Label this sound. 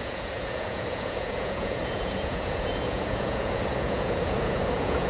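cricket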